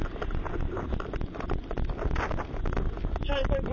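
Wind buffeting a police body camera's microphone, with irregular rustles and knocks from the officer's movement while walking; a man's voice starts near the end.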